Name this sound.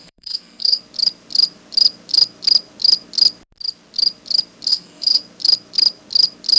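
cricket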